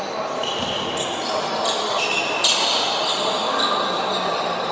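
A basketball being dribbled on a hardwood court, with many short, high-pitched sneaker squeaks. It all echoes in a large sports hall, over faint voices.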